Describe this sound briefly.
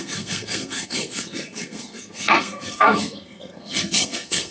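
Quick, steady back-and-forth rasping of a hand-held scrubber worked against the heel, scraping off hardened skin.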